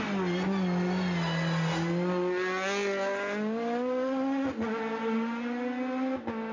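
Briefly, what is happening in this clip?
Rally car engines revving hard through the gears, the first a Citroën DS3 passing close. The pitch climbs and drops again and again with each upshift and lift.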